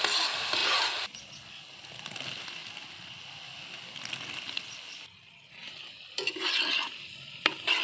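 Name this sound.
wok stirring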